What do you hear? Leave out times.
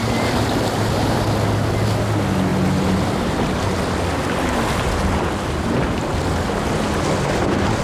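Breaking waves and surf with wind buffeting the microphone, over the drone of powerboat engines.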